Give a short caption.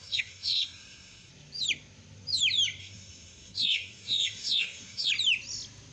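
Young aseel chickens peeping: runs of short, high chirps, each falling in pitch.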